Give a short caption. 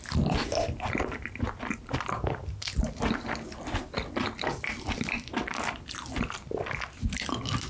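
Close-miked eating of mint chocolate ice cream cake: wet chewing and lip smacks in quick irregular clicks, with a plastic fork digging into the cake.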